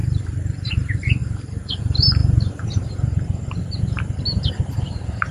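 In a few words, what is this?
birds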